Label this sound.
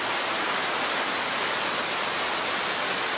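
river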